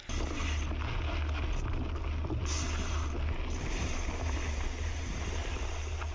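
Wind buffeting an action camera's microphone as a mountain bike rolls down a dirt trail: a steady low rumble under a hiss of tyre and trail noise, starting abruptly just after the start.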